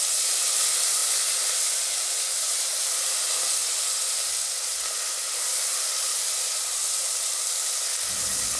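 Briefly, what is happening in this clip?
Sliced onions sizzling in hot spiced oil in a pressure cooker: the sizzle starts suddenly as the onions hit the oil and keeps up a steady loud hiss while a silicone spatula stirs them.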